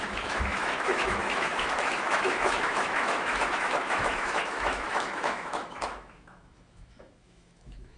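Audience applause, many people clapping at once, which stops fairly suddenly about six seconds in.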